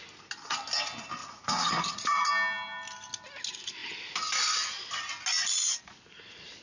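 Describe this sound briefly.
Dishes and utensils clattering and clinking in quick, irregular knocks.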